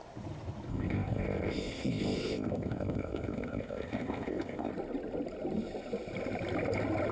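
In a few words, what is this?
scuba bubbles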